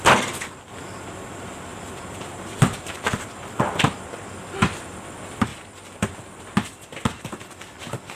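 Basketball dribbled on a concrete driveway. Sharp bounces come about two a second from about two and a half seconds in, after a single loud thump less than half a second in.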